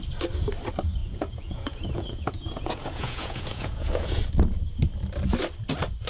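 Rummaging through a wooden crate: papers and fabric shifted by hand, with scattered irregular knocks and clicks, over a steady low rumble.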